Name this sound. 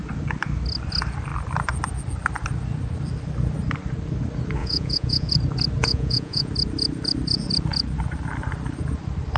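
insect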